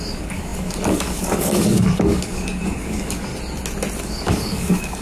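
Light handling sounds on a wooden desk: a few soft knocks and rustles as a clamp meter and its test leads are set down, the loudest knock about two seconds in.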